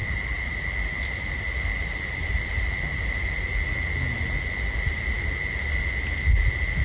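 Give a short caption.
Night insects, crickets, chirping in one steady high-pitched chorus over a low rumble.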